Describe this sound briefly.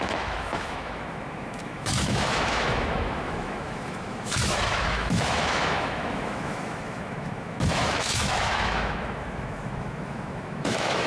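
Aerial fireworks bursting overhead.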